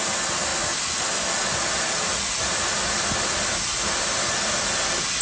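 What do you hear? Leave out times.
Compressed-air blast from the mill's nozzle hissing steadily onto a CNC milling cut in cast iron, with the cutter's faint cutting sound underneath.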